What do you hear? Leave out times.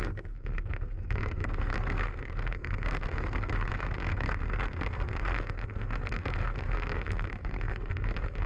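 Steady rumble and wind rush on the microphone of an off-road vehicle riding fast over a stony dirt track, with no clear breaks.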